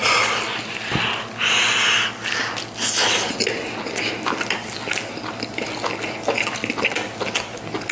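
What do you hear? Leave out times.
Close-up chewing, biting and lip-smacking as a man gnaws tender stewed lamb rib meat off the bone.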